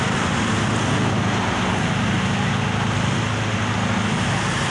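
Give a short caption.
Engine-driven balloon inflator fan running steadily, blowing air into a hot-air balloon envelope during cold inflation: a steady low engine hum under a hiss of rushing air.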